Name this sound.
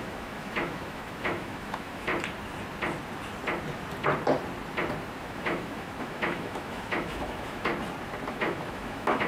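screwdriver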